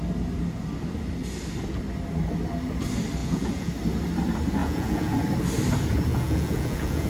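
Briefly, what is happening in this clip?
A1X Terrier 0-6-0 tank engine and its coach running slowly past, with a steady rumble of wheels on the rails.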